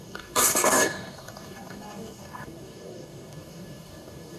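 A metal spoon knocking and scraping against a stainless steel bowl as food is scooped out: two quick clanks a little under a second in, with a brief ring.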